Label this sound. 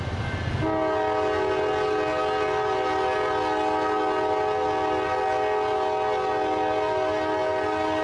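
freight train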